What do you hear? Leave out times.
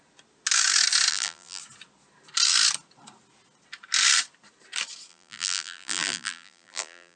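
Short rasping strokes of a Snail tape runner laying adhesive on the back of card panels, with paper rubbing and rustling as panels are handled and pressed down.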